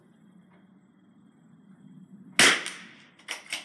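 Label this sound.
rifle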